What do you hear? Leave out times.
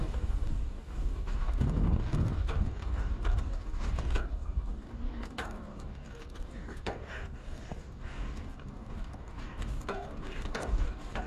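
Mountain bike riding down a dirt downhill trail: tyres rolling and the bike rattling and clicking over bumps, over a steady low rumble.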